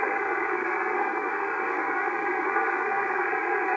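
Homebuilt tube shortwave receiver tuned to the 40-meter band, its speaker giving a steady hiss of static with the treble cut off, between voice transmissions. The set is running with 12 volts on both the tube filaments and the plates.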